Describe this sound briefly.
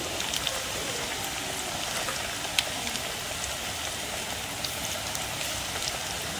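Battered spinach pakoras deep-frying in hot oil in a frying pan.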